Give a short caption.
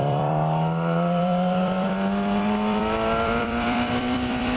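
Yamaha YZF-R6's inline-four engine accelerating.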